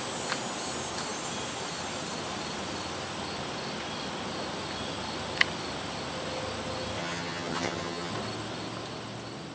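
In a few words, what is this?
insects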